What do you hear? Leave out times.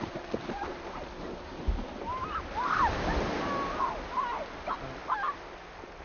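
Several people splashing as they run into cold, knee-deep sea water.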